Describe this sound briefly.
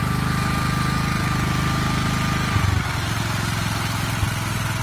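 Gravely Model L walk-behind tractor's single-cylinder engine running under load.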